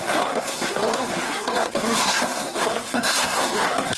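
Peeled shallots frying in hot sesame oil in a large pan: a dense, crackling sizzle as they are stirred with a ladle. It stops abruptly near the end.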